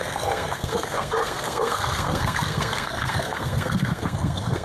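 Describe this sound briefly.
Dogs splashing as they wade in shallow lake water.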